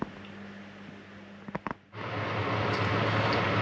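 A few faint clicks, then about halfway through a steady blowing noise with a low hum starts: an electric fan heater running.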